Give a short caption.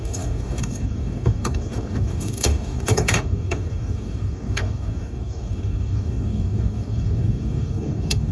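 Handling noises in a small boat: scattered clicks and knocks as a landing net and limb-line gear are worked.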